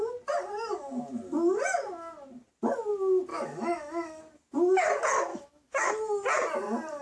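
Four-month-old German Shepherd–Siberian Husky mix puppy howling: a string of wavering howls that rise and fall in pitch, broken by short pauses, with a few rougher, louder ones about halfway through.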